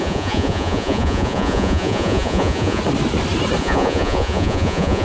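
Wind buffeting the microphone as a steady low rumble over the wash of breaking surf.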